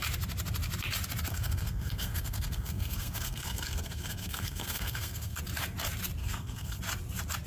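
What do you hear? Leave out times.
A brush scrubbing a soapy mesh wheel and tyre, with scattered scratching and clicks.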